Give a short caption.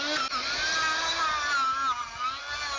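Long-shaft electric die grinder with a carving bit cutting into bougainvillea deadwood: a loud, steady motor whine whose pitch sags and recovers as the bit bites into the wood and frees.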